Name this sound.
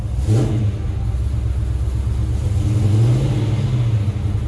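car engine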